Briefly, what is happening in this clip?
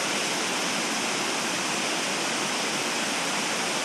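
Shirahige Falls, a waterfall of many thin streams pouring from a cliff face into a river, giving a steady, even rush of falling water.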